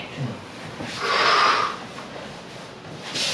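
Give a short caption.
A man breathing hard after a set of core exercises.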